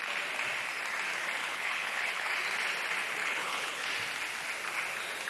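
Arena crowd applauding steadily, with a few faint knocks from the table tennis rally. The applause cuts off suddenly near the end.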